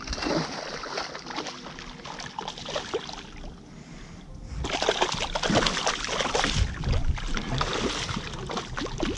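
A hooked snook thrashing at the surface, water splashing and sloshing in quick irregular bursts, louder about halfway through.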